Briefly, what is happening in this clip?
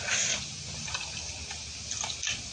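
Close-miked mouth sounds of eating masala Maggi instant noodles: wet chewing with many irregular sharp clicks and smacks.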